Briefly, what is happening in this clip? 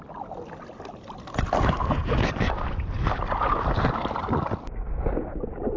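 Water sloshing and handling noise on a fishing kayak while live baits are handled in a bait bag.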